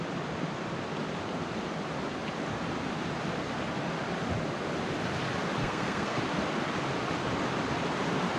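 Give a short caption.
Fast, muddy creek water rushing over rocks.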